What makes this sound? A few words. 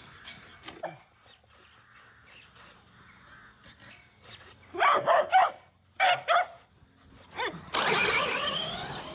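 dog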